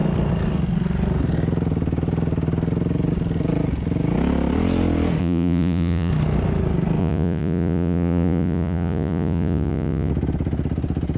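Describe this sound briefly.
Engine of a 450 off-road machine running at trail speed close to the microphone, steady with several short throttle blips, and some rattle from rough ground.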